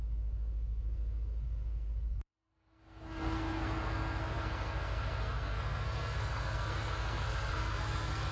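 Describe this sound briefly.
Carbureted-era GMC K1500's 383 stroker V8 idling steadily, first a low rumble from inside the cab.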